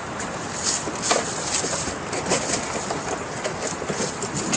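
Steady rushing noise with scattered knocks and clicks from a car being loaded through its open door.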